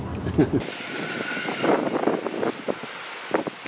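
Low road and engine rumble inside a Renault Arkana's cabin, cut off abruptly about a second in, giving way to outdoor sound: wind on the microphone with voices.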